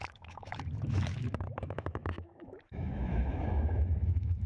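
Pool water splashing and sloshing over an action camera held at the surface, with many sharp splash clicks. About three seconds in the camera goes under, and the sound turns to a muffled, steady underwater rumble.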